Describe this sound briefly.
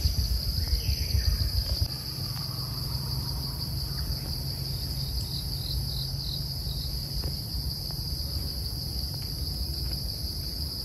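Insect chorus.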